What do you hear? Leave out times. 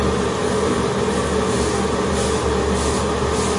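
Electric hair clippers buzzing steadily as they cut hair, with a rapid, crisp rasping from the blades running through the hair.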